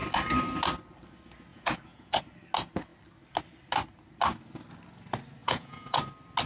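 Tofu slime mixed with floam beads being pressed and poked by fingers, giving sharp clicks and pops about twice a second. A low rumble dies away about half a second in.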